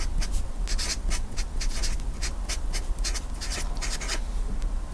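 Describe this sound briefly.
Red felt-tip marker writing on paper: many short stroke sounds in quick, irregular succession as letters are formed.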